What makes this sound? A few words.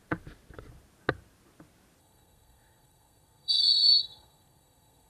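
whistle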